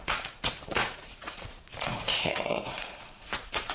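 A deck of tarot cards being shuffled overhand, the cards tapping and slapping against each other in quick, irregular clicks, with one sharper tap about a second in.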